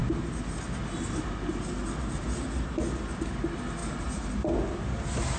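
Marker pen writing on a whiteboard: faint scratching strokes with several small taps of the tip, the sharpest tap about three-quarters of the way through.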